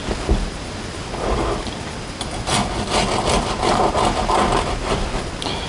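Serrated bread knife sawing through the crisp crust of a sourdough loaf on a wooden cutting board: soft handling at first, then a run of quick rasping strokes in the second half.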